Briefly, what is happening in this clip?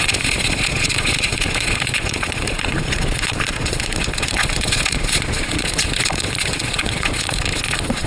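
Underwater ambience over a coral reef, heard through the camera's waterproof housing: a steady crackle of many small clicks over a low hiss.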